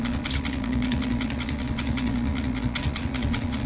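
Delete key on a computer keyboard tapped rapidly and repeatedly, several clicks a second, to enter BIOS setup while the PC boots. A steady low hum runs underneath.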